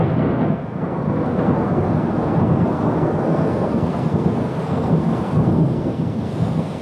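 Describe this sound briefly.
Thunder rumbling.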